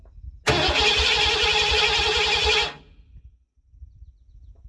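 Starter motor cranking the single-engine modified tractor's engine over with the ignition off, for about two seconds, starting and stopping abruptly without the engine firing.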